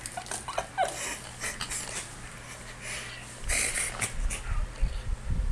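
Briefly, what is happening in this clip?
A toddler's brief squeaky vocal sounds and breathing.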